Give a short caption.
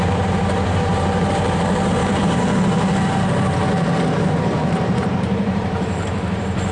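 EMD GP7 diesel-electric locomotive's two-stroke engine running steadily as it approaches, growing louder as it nears.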